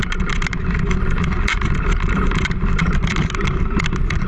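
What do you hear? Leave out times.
Steady rumble and constant rattling of a dog-drawn wheeled rig rolling fast over a rough dirt trail, heard through a handlebar-mounted action camera, with wind buffeting the microphone.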